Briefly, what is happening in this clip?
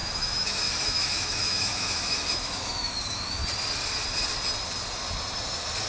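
Electric angle grinder running with a high, steady whine over rough grinding noise as it grinds metal.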